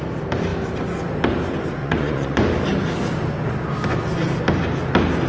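Chalk writing on a chalkboard: irregular sharp taps as the chalk strikes the board, roughly one a second, with a steady low hum underneath.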